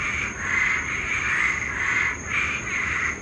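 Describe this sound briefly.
Night chorus of insects.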